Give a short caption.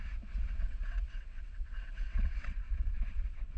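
Snowboard sliding and scraping over packed snow during a downhill run, with wind rumbling on the microphone and scattered knocks and clatters.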